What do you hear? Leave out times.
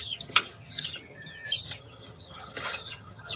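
Chickens clucking on and off, with a few sharp clicks and knocks in between.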